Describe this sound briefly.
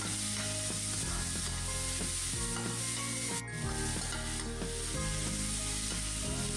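Chopped tomatoes, onion and garlic sizzling in hot oil in a metal wok, stirred with a metal spoon that scrapes and knocks against the pan again and again.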